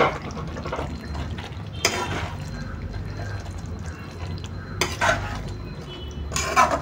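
Metal spatula stirring a thick potato curry in a metal kadai: a few short scrapes and clinks against the pan, one to three seconds apart, with quiet between.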